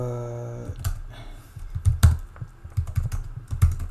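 Computer keyboard typing: irregular single keystrokes as a terminal command is typed, after a drawn-out vocal hesitation sound ("euh") in the first second.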